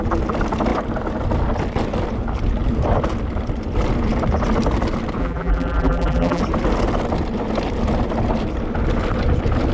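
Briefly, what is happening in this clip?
Wind rushing over the camera microphone and tyres rolling over a dry dirt trail during a fast descent on an electric mountain bike, with the bike's frame and components rattling and knocking over roots and bumps.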